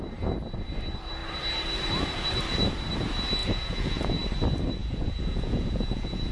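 Boeing 747-400's four turbofan engines at takeoff power as the airliner climbs away: a loud, steady, rough rumble.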